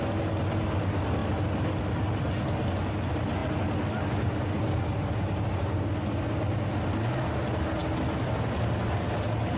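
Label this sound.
car engine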